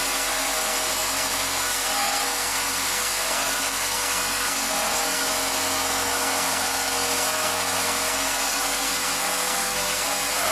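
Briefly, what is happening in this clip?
Corded electric drill clamped in a bench vise, spinning a wire brush wheel.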